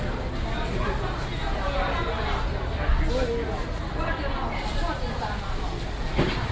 豐原果菜批發市場, Taichung City - Vegetables and fruits wholesale market
Walking in the Vegetables and fruits wholesale market, Binaural recordings, Sony PCM D100+ Soundman OKM II